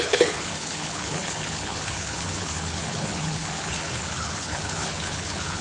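White pomfret pieces in masala and curry leaves shallow-frying in hot oil in a pan, a steady low sizzle. Two brief sharp pops in the first half second.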